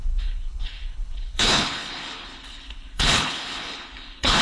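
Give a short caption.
Twelve pistol shots from a 9mm Glock 43 subcompact, each ringing and echoing away.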